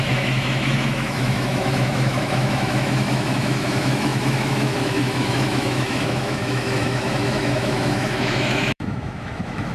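Chrysler 340 four-barrel V8 in a 1971 Plymouth Barracuda idling steadily with the hood open, with a deep, even exhaust note. A brief break about eight and a half seconds in, then the car's sound carries on a little quieter.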